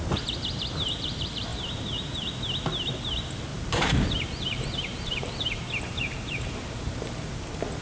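A songbird singing two quick runs of short, repeated high notes over faint outdoor background noise. A doorknob latch clicks just after the start, and a single knock sounds about four seconds in, the loudest sound here.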